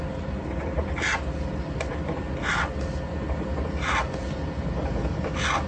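Felt-tip pen drawing short lines on paper, faint scratchy strokes about every second and a half, over a low steady hum.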